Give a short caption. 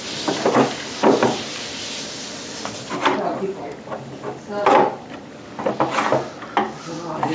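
Small wooden dollhouse pieces, including a little wooden ladder, knocking and clattering against the wooden dollhouse as they are handled, in a string of light, irregular knocks.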